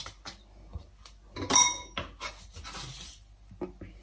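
Cassava root being shaved into thin slices on a hand slicer: soft scraping and rubbing strokes with scattered light clicks, and one ringing metallic clink just under two seconds in.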